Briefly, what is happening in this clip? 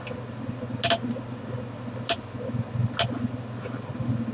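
Computer mouse clicking, sharp single clicks and quick clusters at irregular intervals, while spline vertices are selected and dragged. A faint steady low hum runs underneath.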